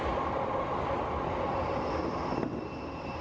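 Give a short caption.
Tokyo Metro Hibiya Line subway train running through a tunnel, heard from inside the front of the train: a steady, loud rumble of wheels on rail.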